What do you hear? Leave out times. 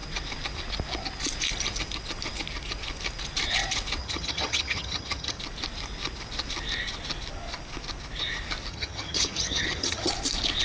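A guinea pig biting and chewing pieces of raw pear.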